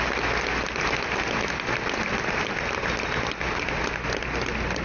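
Large concert audience applauding, many hands clapping at once, easing slightly near the end.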